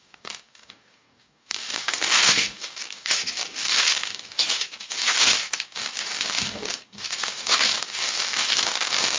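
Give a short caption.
Clear plastic bags of diamond painting drills crinkling and rustling as they are handled.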